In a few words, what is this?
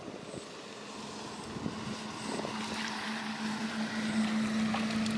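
vehicle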